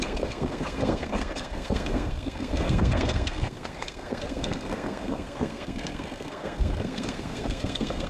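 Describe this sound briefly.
Mountain bike rattling over a rough, rocky trail: tyres on stones and the chain and frame clattering continuously.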